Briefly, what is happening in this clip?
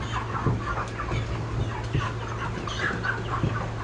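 A crowd of meat chickens clucking constantly inside plastic transport crates, with scattered knocks as the crates are slid and set down, over a steady low hum.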